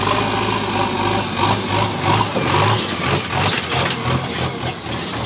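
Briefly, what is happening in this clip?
JCB backhoe loader's diesel engine running under working load, rising in two long loud spells and dropping back toward idle in between.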